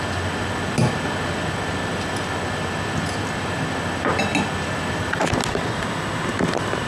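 Knife and fork clicking against a ceramic plate while cutting into a layered moussaka: a few scattered sharp clicks, with a louder cluster of clicks and knocks about five and a half seconds in.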